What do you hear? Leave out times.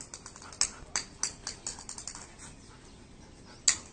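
A German Shepherd's claws clicking and scraping on a concrete floor as it walks and turns, in irregular clusters of sharp taps.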